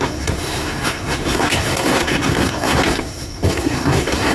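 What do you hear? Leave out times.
Nylon fabric rustling and crinkling as a stuff sack and a backpack are handled and packed, in irregular bursts with small scrapes.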